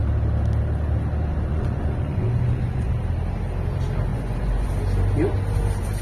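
Steady engine and road rumble of a passenger van driving, heard inside its cabin.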